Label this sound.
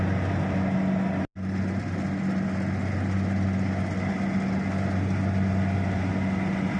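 combine harvester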